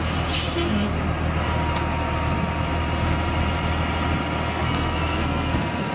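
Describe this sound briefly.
The 1997 International 8100's Cummins M11 10.8-litre straight-six turbo diesel running with a steady low drone.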